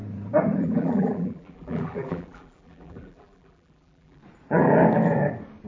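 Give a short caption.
Dogs growling in play during tug of war over a rope toy, a German Shepherd and an Old English Sheepdog.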